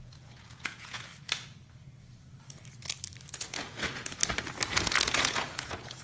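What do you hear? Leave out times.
Plastic packaging crinkling as a clear zip-lock bag of blister-packed mechanical pencils is handled.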